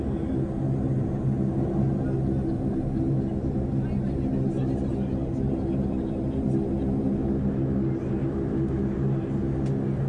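The Saab 340's General Electric CT7 turboprops running at taxi power, heard from inside the cabin beside the propeller: a steady, even drone with several propeller tones held over a low rumble.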